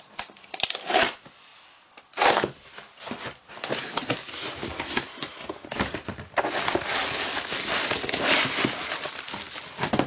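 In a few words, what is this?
bubble wrap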